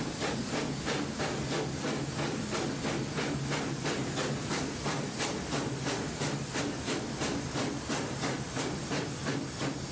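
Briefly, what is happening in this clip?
Exhaust of K-28 class 2-8-2 steam locomotive no. 473, heard from the cab: a steady, even run of exhaust beats with a constant hiss of steam as the engine works along the line.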